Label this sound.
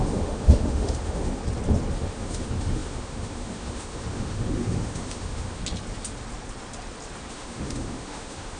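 thunderstorm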